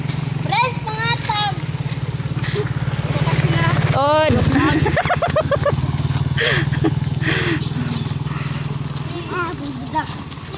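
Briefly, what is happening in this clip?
Small motorcycle engine passing close.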